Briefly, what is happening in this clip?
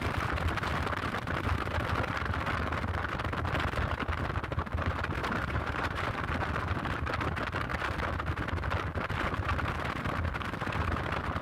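Steady road noise and wind from a car driving along, heard from inside the car.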